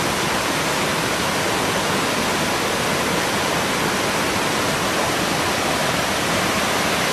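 Steady, even rush of water cascading over rocks in a jungle stream.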